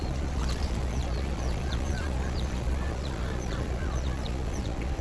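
Birds chirping: many short, falling high chirps repeating several times a second, over a steady low rumble.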